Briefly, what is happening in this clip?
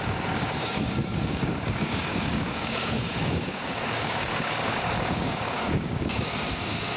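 Bell UH-1H Huey helicopter running steadily on the ground, its Lycoming T53 turboshaft whining over the rapid beat of the two-bladed main rotor.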